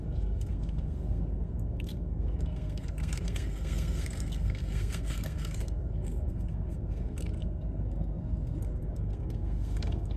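Close-up chewing of a bacon, egg and cheese biscuit, with a crackly stretch of wrapper rustling and crunching in the middle, over the steady low rumble of an idling car.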